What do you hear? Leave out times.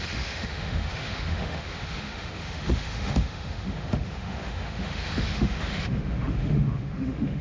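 Typhoon wind and rain: wind rumbling on the microphone.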